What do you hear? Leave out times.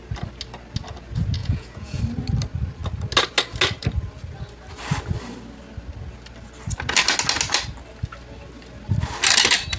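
Hard plastic pieces of a Greedy Granny game clicking and clattering as they are handled, snapped on and dropped into the toy's plastic tray.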